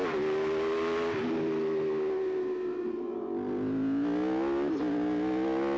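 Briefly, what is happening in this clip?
Aprilia RSV4 1100 Factory's V4 engine accelerating up through the gears: its pitch climbs in each gear and drops at each upshift, about five shifts in all.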